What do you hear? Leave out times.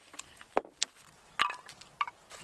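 Axe blows on firewood.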